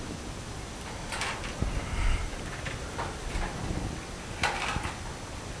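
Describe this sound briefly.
Hands working loose wires against a ceiling fluorescent fixture's metal housing.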